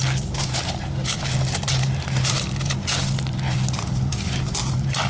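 Footsteps of a person walking, about two short crisp steps a second, over a steady low hum.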